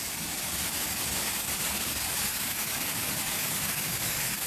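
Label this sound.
waterfall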